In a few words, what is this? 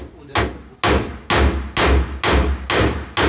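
hammer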